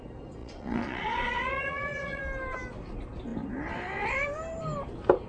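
Domestic cat giving two long, drawn-out meows, the first about two seconds long and the second shorter, rising then falling, while two cats play-wrestle and one bites the other. A sharp knock comes near the end.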